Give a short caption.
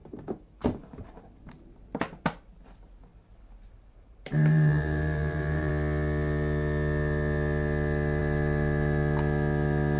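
A few sharp clicks and knocks as the vacuum sealer's lid is closed.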